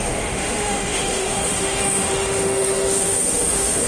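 CNR 3000-series electric multiple-unit train at the platform, its electrical equipment giving a steady whine with a lower tone that grows louder. About three seconds in, a hiss of air lasts about a second.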